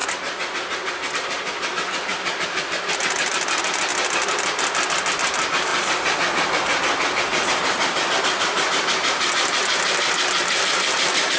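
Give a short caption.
Narrow-gauge NA-class 2-6-2T steam locomotive approaching.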